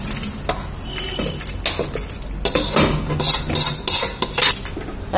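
Metal ladle scraping and knocking against a metal kadhai as curry is tipped out into a pressure cooker: a run of sharp clinks and scrapes, thickest in the second half.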